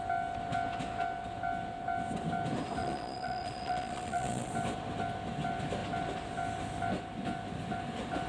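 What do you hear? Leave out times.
A Japanese level-crossing warning bell rings steadily and repeatedly while a JR Kyushu KiHa 200 diesel railcar approaches and passes, its diesel engine and running gear rumbling.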